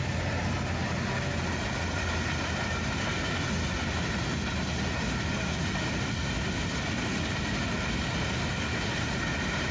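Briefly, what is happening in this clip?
Goods train's open freight wagons rolling past at close range: a steady, loud rumble of wheels on rail.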